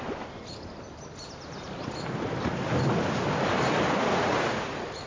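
Ocean waves washing in softly, one swell building to a peak about three and a half seconds in and then ebbing away.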